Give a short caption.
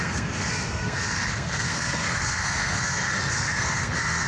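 A flock of house crows cawing, many harsh calls overlapping.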